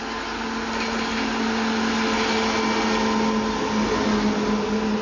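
WAP-7 electric locomotive and its passenger coaches passing at speed, the wheels rumbling over the rails with a steady hum running through it. It grows louder until about three to four seconds in.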